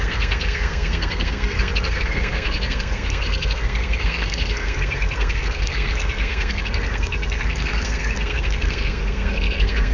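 A steady chorus of small animals calling in rapid pulsing trills that swell and fade every second or two, over a low steady rumble, with scattered clicks and splashes as a small fish is reeled in at the surface.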